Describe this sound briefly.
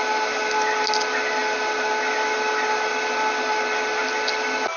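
A small electric motor running with a steady whine.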